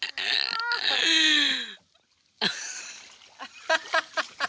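A woman's voice: a drawn-out exclamation lasting about two seconds that slides down in pitch, then a brief dead gap, and short bursts of laughter near the end.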